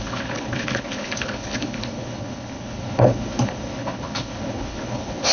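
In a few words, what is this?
pouring coffee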